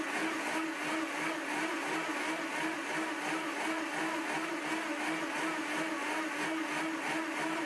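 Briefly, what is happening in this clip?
Blendtec Total Blender's 3 hp direct-drive motor running the pre-programmed smoothie cycle, blending a smoothie in its square jar, loud.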